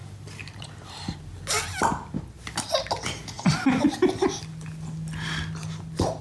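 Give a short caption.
Baby laughing in bursts of belly laughs and giggles, with quiet gaps between.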